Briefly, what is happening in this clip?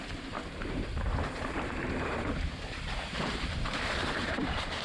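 Wind rushing over a helmet or bike-mounted action-camera microphone, mixed with mountain bike tyres rolling and rattling over dirt as the rider speeds through a jump line.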